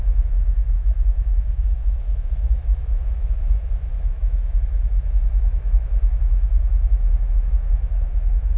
Cadzand, Nederlands - Container ships
Complicate sound. While I was sleeping here at night, I wished to record the deaf sound of the uninterrupted ballet of container ships. In aim to smother the sea sound and to maximize the sound of the boats, I put the recorder inside the sleeping bag and put volume level to high. Result is a strange sound, probably not exactly the truth, but notwithstanding representative.
Cadzand, Netherlands